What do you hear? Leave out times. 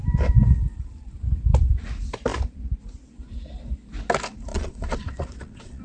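A long-handled shovel digging into stony earth: repeated scrapes and sharp knocks of the blade against soil and stones.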